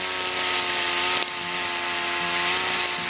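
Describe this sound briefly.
Engine-driven brush cutter with a nylon-line trimmer head running at high speed, its pitch wavering up and down as the line cuts through tall grass.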